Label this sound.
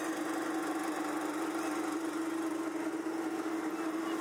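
engine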